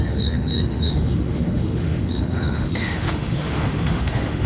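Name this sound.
birds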